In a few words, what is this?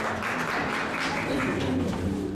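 audience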